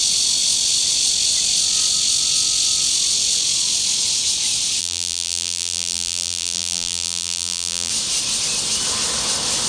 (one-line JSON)
{"title": "Sec., Minfu Rd., Yangmei Dist., Taoyuan City - In the pool side", "date": "2017-08-11 18:16:00", "description": "In the pool side, Traffic sound, Opposite the train running through, Cicadas, Garbage truck passes, Zoom H2n MS+XY", "latitude": "24.92", "longitude": "121.13", "altitude": "138", "timezone": "Asia/Taipei"}